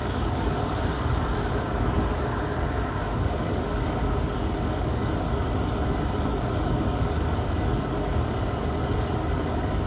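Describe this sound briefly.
Hot air rework station blowing a steady rush of air while it desolders a small surface-mount chip from a laptop logic board.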